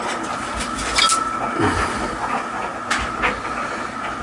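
Light metallic clicks and clinks from handling a furnace exhaust-fan motor's sheet-metal mounting plate and its screws, the sharpest a little over a second in, with two softer ones about three seconds in. A faint steady high-pitched tone runs underneath.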